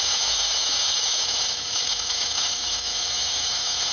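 Corona discharge from a failing flyback transformer in a vintage colour tube television as it is powered up on a variac: a steady high hiss with occasional crackles, the sign of the flyback's insulation breaking down.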